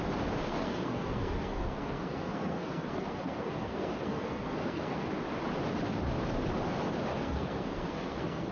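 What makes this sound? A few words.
river rapids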